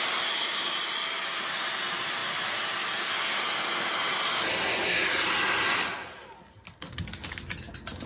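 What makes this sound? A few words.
hair dryer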